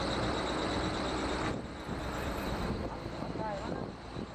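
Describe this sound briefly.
Heavy construction machinery engines running, an excavator among them.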